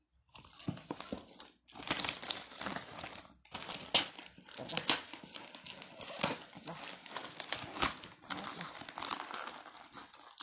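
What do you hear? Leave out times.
Gift wrapping paper and plastic being torn and crumpled by hand as a present is unwrapped: irregular rustling, crinkling and ripping with short pauses.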